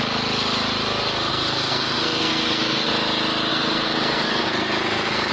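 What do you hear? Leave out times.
Gas pressure washer engine running steadily at a constant speed, with a high hiss over its low hum.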